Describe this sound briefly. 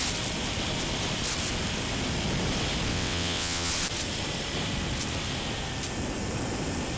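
Mini Skywalker RC plane in flight, heard through its FPV audio as a loud, steady rush of wind and hiss, with a faint whine from its electric motor.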